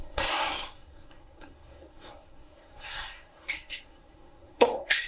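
A man's breathy puffs and sniffs as he smokes a cigarette: a short loud whoosh about half a second in, several soft puffs, and a sharp click near the end.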